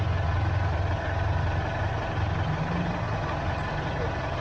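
Mitsubishi Montero Sport engine idling steadily, a low hum heard from inside the cabin.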